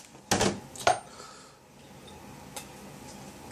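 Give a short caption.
Knocks and clinks of a drink container being picked up and handled, with liquid sloshing.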